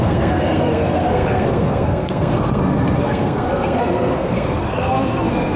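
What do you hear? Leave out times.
Badminton play in an echoing sports hall.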